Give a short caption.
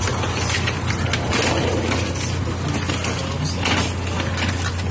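Metal tongs clicking and crabs rustling as they are dropped into a paper bag: a handful of short sharp clicks and scrapes.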